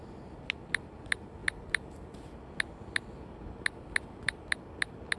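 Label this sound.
phone keyboard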